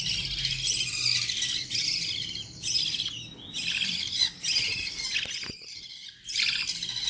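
Budgerigar chicks giving raspy, rapidly pulsed begging calls in repeated bursts at feeding time, with a short break about six seconds in.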